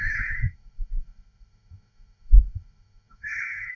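Two short, harsh bird calls about three seconds apart, with a dull low knock between them.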